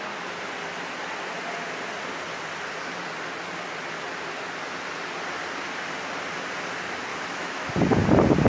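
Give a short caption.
Steady background hiss of a large indoor hall's fans and ventilation.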